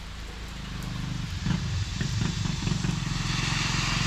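A car approaching on a rain-soaked road: a low engine hum and the hiss of tyres on wet asphalt growing louder from about a second in, over the steady noise of falling rain.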